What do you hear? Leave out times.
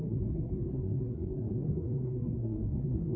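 Steady deep roar heard inside the cabin of a Boeing 737-800 in flight after takeoff: its CFM56-7B turbofan engines and the rush of air over the fuselage, unchanging throughout.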